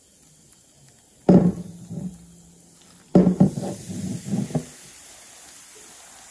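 Baking soda and vinegar fizzing in a small glass flask as the foam rises, a faint steady hiss from about four and a half seconds in. Before it come two sharp knocks, each followed by a second or so of clatter.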